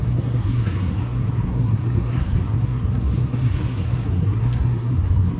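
Steady low hum, with a handful of faint, scattered clicks and scrapes as a thread tap in a T-handle is turned by hand into the paintball marker's metal body, cutting new threads for a helicoil insert.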